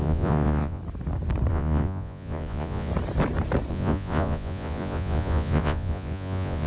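Hurricane-force wind buffeting the microphone, loud and gusty, with irregular blasts swelling and dropping back.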